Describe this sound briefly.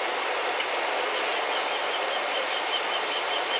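Steady outdoor background hiss with small birds chirping over it.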